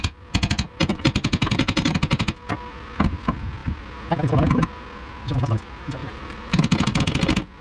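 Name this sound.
hammering tool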